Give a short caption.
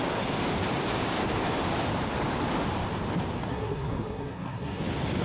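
Ocean surf breaking on a sandy beach, a loud rushing wash that swells and fades in long surges, with a lull between them.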